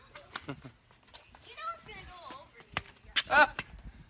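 Voices calling out over a game of catch, with sharp knocks as a small football bounces on the concrete driveway, the loudest about three seconds in, before it is caught.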